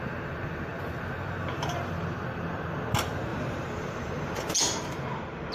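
Budgerigars giving two short, high chirps near the end, the second falling in pitch, with a single sharp click about three seconds in, over steady low background noise.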